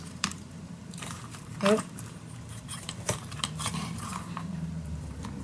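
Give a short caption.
Tape runner being pressed and drawn along a paper strip on chipboard, with scattered clicks, taps and light rustles of card and paper being handled.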